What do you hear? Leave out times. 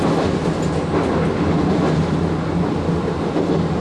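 JR 719-series electric train running along jointed track, heard from inside the train.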